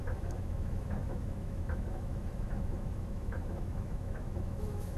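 Bus interior: low, steady engine and road rumble with a faint hum, and faint regular ticks a little more than once a second.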